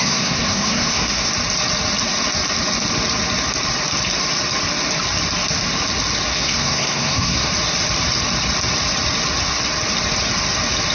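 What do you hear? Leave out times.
Water splashing steadily over a metal gas grill, spattering on the lid and streaming off the control panel in a continuous hiss.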